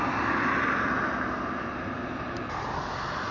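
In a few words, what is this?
ambient noise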